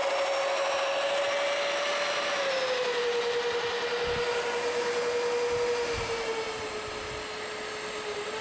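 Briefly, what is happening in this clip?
Twin 50 mm electric ducted fans of a scratch-built RC Gulfstream G650 model jet whining steadily as it taxis, the pitch shifting with the throttle.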